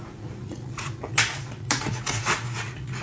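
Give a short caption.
Close-miked eating: chewing and mouth sounds, with a metal fork scraping and clicking against a foam takeout container several times, over a steady low hum.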